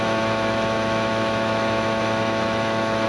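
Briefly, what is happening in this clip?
Doodle Bug powered hang glider's engine running steadily in flight, one unchanging drone with a hiss of wind over it.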